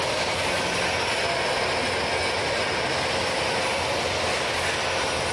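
Steady, even drone of running factory machinery.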